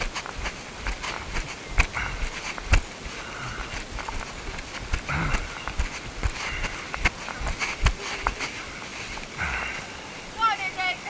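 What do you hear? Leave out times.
Footsteps of runners stepping through a tyre obstacle and onto leaf-covered ground, heard as irregular thumps and clicks along with the jostling of a body-worn camera.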